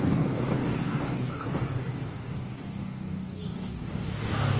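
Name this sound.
road traffic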